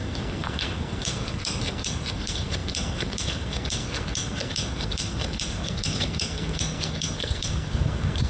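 Small red-handled snips cutting a handful of live sphagnum moss into small pieces: a run of quick, sharp snips, about two or three a second, starting about a second in.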